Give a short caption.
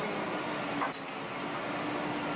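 Heavy earthmoving machinery, a wheel loader and a dump truck, with their diesel engines running in a steady drone.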